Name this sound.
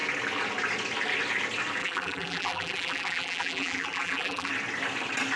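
frying garlic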